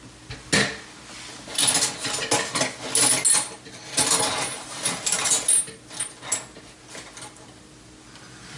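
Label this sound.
tweezers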